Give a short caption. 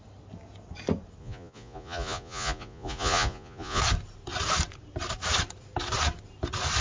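A courgette being slid across the slicing blade of a stainless-steel box grater.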